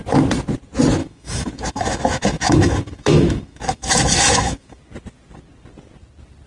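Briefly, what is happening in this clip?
Close handling noise at a counter.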